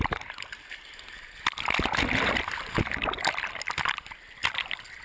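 River rapids splashing and churning around a GoPro in its waterproof housing as it dips in and out of the surface, with bubbly gurgling and many sharp splashes and knocks. The rush grows louder and frothier about one and a half seconds in and eases near the end.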